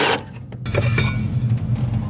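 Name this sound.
cordless drill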